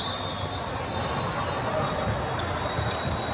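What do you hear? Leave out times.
Din of a large indoor volleyball tournament hall: steady hubbub of voices with scattered ball thumps from the courts and a few brief high squeaks.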